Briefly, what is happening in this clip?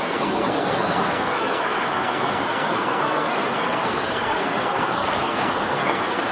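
F/A-18 Super Hornet jet engines giving a steady, loud roar at high power on a carrier flight deck during catapult launches.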